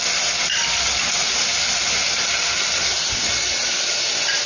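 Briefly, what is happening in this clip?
Sliced onion and chili pepper sizzling in olive oil in an aluminium pot on a gas burner, a steady hiss.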